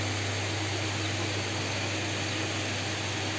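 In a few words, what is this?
hum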